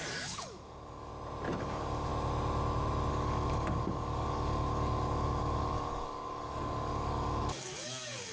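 Air-powered cut-off wheel (zip wheel) cutting through rusted car-body sheet metal, a steady high whine. About a second in it lets off briefly and spins back up, and near the end the whine stops abruptly and a different, wavering sound takes over.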